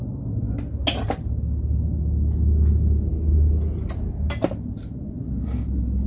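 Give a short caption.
Scattered small metallic clicks and clinks of a wrench and hands working on the oil filter adapter of a 3.6 Pentastar V6 in a cramped spot.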